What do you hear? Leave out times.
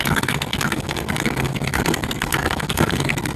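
Fast, continuous typing on a Glorious GMMK Pro mechanical keyboard fitted with Everglide Aqua King linear switches: a dense stream of keystroke clacks.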